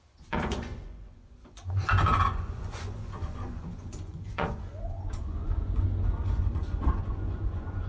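1950s–60s Sabiem traction elevator: a door shuts with a loud bang, then the car gets under way with a steady low rumble, a whine rising in pitch about halfway through as it picks up speed.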